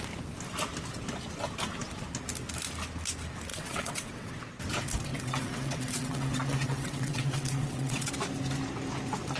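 Irregular sharp clicks and snaps from an African grey parrot's beak picking and tearing at a woven wicker plant pot, with its claws on the hard deck surface, over a steady low hum.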